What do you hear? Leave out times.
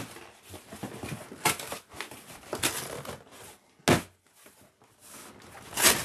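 Large cardboard shipping box being handled and opened by hand: cardboard scraping and rustling, with irregular knocks and thuds on the box.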